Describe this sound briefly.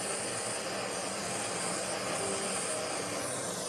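Gas torch flame burning with a steady hiss, heating a brass cylinder assembly red-hot for soldering.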